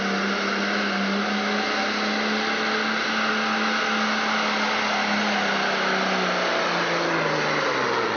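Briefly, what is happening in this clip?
Pro stock pulling tractor's diesel engine running flat out at high revs under full load as it pulls the weight-transfer sled, holding a steady pitch.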